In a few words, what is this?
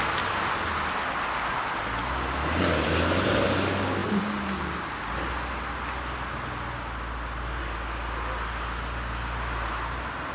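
car exhaust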